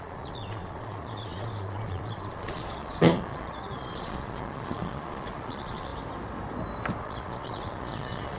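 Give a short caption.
Small birds chirping throughout.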